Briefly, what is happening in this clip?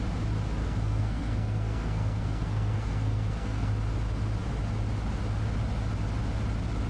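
Airport apron bus's engine running with a steady low drone, heard from inside the cabin.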